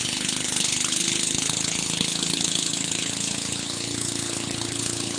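A small engine running steadily with a rapid, even pulse, its pitch wavering slightly about a second in.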